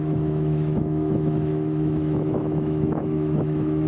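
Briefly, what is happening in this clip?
Outboard motor of a small open boat running at speed, a steady hum.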